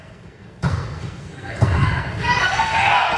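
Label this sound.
referee whistle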